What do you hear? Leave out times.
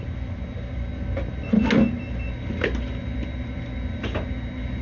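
Mutoh ValueJet 628 wide-format inkjet printer humming steadily.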